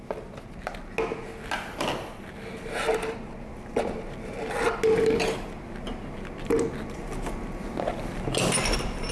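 Scattered knocks and clinks of a plastic blender jar, its lid and ingredient containers being handled on a kitchen counter, with a denser clatter near the end as chilies are set on a plastic cutting board.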